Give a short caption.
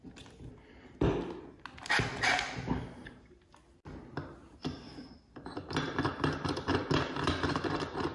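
Steel bearing separator and puller parts clinking and rattling against each other and the armature as they are fitted over the armature shaft to pull its bearing.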